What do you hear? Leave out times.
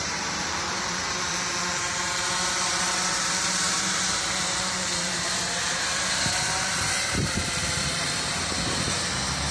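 Electric octocopter (eight-propeller multirotor drone) whirring as it descends and comes down to land, a steady propeller whine with wavering pitch that grows louder as it nears.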